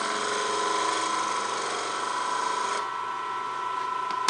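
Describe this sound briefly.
Wood lathe motor running with a steady whine while a freshly sharpened bowl gouge cuts a very dry elm bowl.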